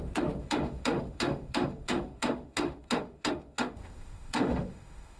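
Hammer striking the steel yoke of a brush hog's PTO driveshaft U-joint to drive out a bearing cap. About a dozen sharp metal-on-metal blows come at roughly three a second, then two slower ones near the end.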